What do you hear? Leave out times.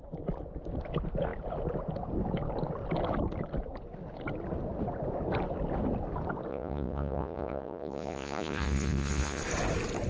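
Seawater sloshing and splashing around a camera held at the surface by a swimmer.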